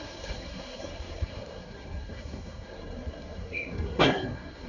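Heavy earth-moving machinery's diesel engine running with a steady low rumble, with one sharp, loud metallic clank about four seconds in.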